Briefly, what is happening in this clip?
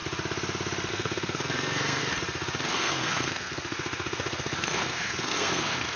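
Bajaj Pulsar 200NS's single-cylinder engine idling steadily.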